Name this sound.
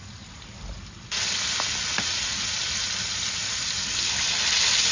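frying pan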